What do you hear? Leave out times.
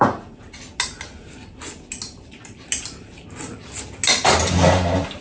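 A metal spoon clinking in a ceramic bowl and a drinking glass being set down on a table: a few separate clinks.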